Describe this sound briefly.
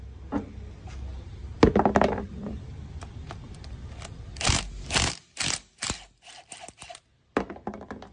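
Cordless impact wrench running in short bursts, loosening the bolts on a pickup's rear differential cover, with knocks and clacks of metal between bursts.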